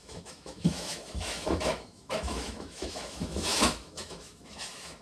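Handling noise: irregular rustling and light knocks of objects being moved about on a tabletop, with a louder rustle about four seconds in.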